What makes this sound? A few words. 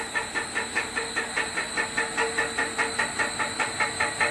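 press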